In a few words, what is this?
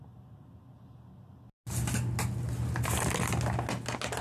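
chip bag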